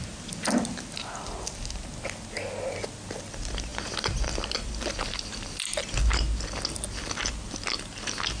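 Close-miked biting and chewing of a baked sushi roll: many small wet mouth clicks and smacks, with a louder stretch of chewing about six seconds in.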